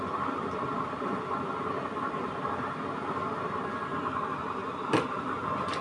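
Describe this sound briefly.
Homemade nozzle-less waste-oil stove burning with its electric blower fan running: a steady whirring roar.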